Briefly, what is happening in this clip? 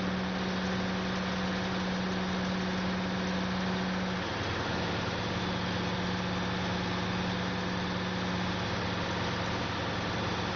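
Crane truck's engine idling.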